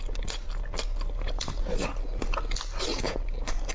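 Close-miked biting and chewing of a filled Spider-Man jelly candy ball, an irregular series of sharp crunches and clicks.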